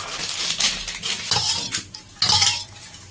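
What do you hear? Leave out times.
Handling noises in short bursts: a plastic bag crinkling and a spoon clinking against a steel bowl.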